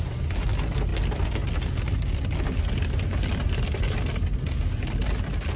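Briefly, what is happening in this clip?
Heavy rain pelting a moving car's windshield and roof, heard from inside the cabin, over the low rumble of tyres on the wet road.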